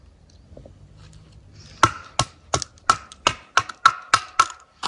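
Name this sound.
knocking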